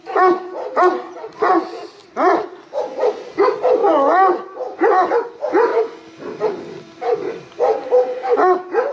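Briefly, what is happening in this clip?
A Kangal (Anatolian shepherd dog) barking repeatedly and aggressively at a drone hovering overhead, over the drone's steady propeller hum.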